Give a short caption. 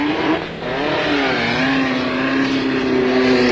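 Indy car racing engines revving, with several short rising bursts of pitch.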